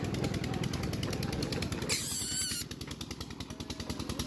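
Honda motorcycle's single-cylinder engine running with an even pulsing beat, then dropping to a quieter idle about three seconds in as the bike comes to a stop. Just before the drop there is a brief, wavering, high-pitched squeal.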